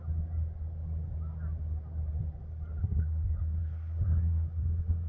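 A large flock of snow geese calling at a distance: many faint, short, high calls overlapping continuously, over a steady low rumble.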